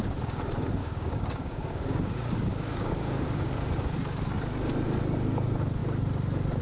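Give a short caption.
Motorcycle engine running steadily while riding, with wind noise on the microphone.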